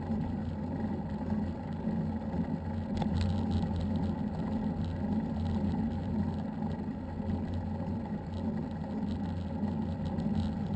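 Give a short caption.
A vehicle driving at a steady speed: its engine hums evenly under a constant rush of road and wind noise.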